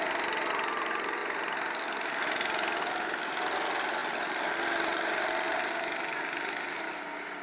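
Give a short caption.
Go-kart engines running as several karts drive round the track.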